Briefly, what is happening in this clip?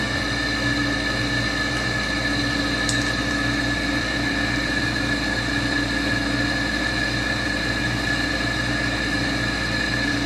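Steady hiss and hum with a constant high tone, unchanging throughout, broken only by a few faint clicks.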